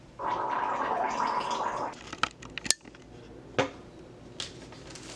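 A person gargling mouthwash for about two seconds, followed by several sharp clicks and knocks.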